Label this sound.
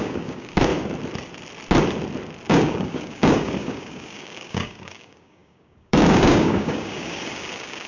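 fireworks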